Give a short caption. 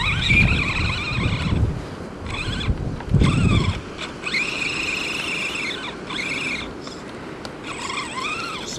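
Electric motor and drivetrain of an Axial RC truck whining in short bursts, the pitch rising and falling as the throttle is worked while it churns through snow.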